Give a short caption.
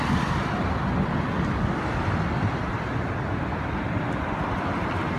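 Wind buffeting the microphone outdoors.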